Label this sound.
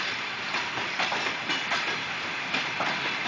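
passenger train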